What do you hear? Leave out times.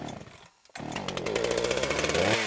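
Two-stroke chainsaw engine sputtering a few times.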